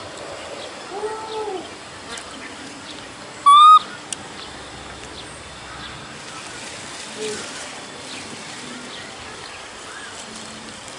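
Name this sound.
animal call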